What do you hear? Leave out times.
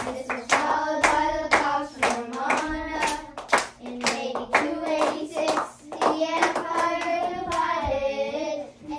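A group of children singing a memorized chant together while clapping their hands along, with a couple of brief pauses between verses.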